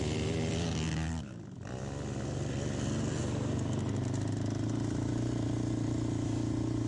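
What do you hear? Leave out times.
Can-Am DS 450 sport quad's single-cylinder four-stroke engine running as it is ridden, its pitch rising and falling with the throttle.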